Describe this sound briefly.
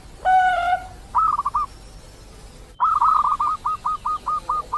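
Zebra doves (Bangkok-bred perkutut) cooing in four bouts separated by short pauses. Each bout opens with a rising note and runs into a quick string of short, evenly spaced coos.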